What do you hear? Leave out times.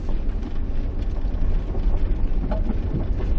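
Inside an SUV's cabin while it drives up a dirt track: steady low engine and tyre rumble, with occasional short knocks and rattles.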